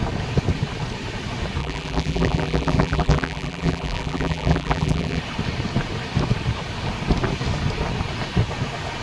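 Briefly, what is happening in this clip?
An LHB passenger coach of the North East Express running at speed, heard from on board: a steady rumble of wheels on rail with frequent small clicks and knocks, and wind rushing across the microphone.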